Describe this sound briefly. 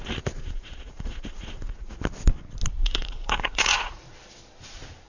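Handling noise: clicks and knocks of a small glass jar being picked up and moved.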